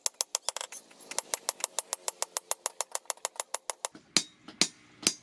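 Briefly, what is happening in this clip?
Hand hammer striking a steel blade on a post anvil.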